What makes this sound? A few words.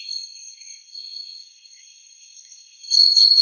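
bird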